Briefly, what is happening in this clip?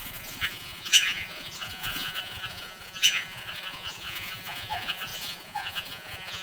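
Red-whiskered bulbuls calling: scattered sharp, faint chirps, with a few short warbled phrases in between.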